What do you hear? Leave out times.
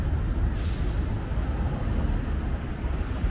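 Road traffic: car and bus engines running and passing.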